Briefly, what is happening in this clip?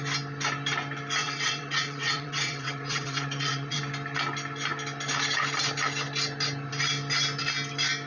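Rapid metallic clinks and scrapes as slag is knocked off a fresh stick-weld bead on thin steel sheet.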